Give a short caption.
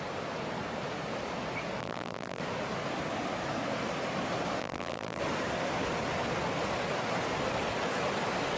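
Shallow river rapids rushing over bedrock and around boulders.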